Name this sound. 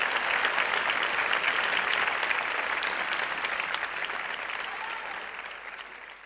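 applause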